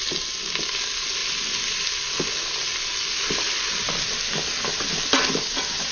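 Diced onion, celery and carrot sizzling in hot butter in an Instant Pot's steel inner pot on sauté mode: a steady hiss with scattered soft clicks as the pieces drop in. Near the end a wooden spoon stirs them, knocking and scraping against the pot.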